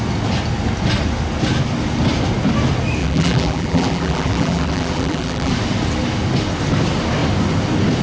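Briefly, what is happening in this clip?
A train running through the station.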